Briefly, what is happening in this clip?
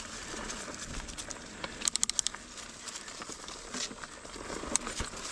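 Ibis Ripley AF mountain bike rolling slowly over a rooty dirt trail: tyres on dirt and roots, with frequent knocks and rattles from the bike.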